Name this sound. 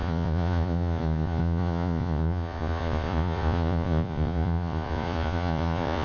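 truck engine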